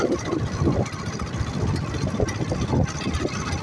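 Wind buffeting the phone's microphone on an open beach, an uneven low rumble that swells and drops irregularly.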